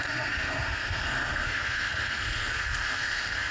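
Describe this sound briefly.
Steady hiss of sliding over packed snow on a ski slope, with wind rumbling on the moving action camera's microphone.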